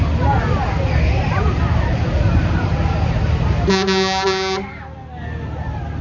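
Riders screaming over the steady low rumble of a Parkour spinning-arm fairground ride, then about four seconds in a loud horn blast of about a second. As the horn ends the rumble drops away and the sound goes quieter before the voices pick up again.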